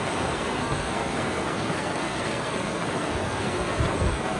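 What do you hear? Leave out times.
River rapids rushing steadily over and between boulders.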